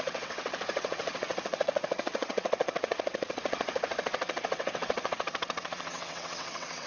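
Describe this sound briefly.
Turbine helicopter setting down, its rotor loud and pulsing.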